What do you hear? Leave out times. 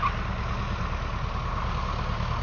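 Cessna 172R Skyhawk landing: its four-cylinder piston engine at low power, with propeller and rolling noise growing louder as the plane passes and fading as it rolls out.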